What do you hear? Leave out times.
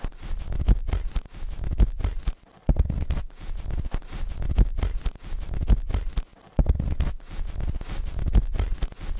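Cotton swab rubbing and scraping in the ear, heard very close up.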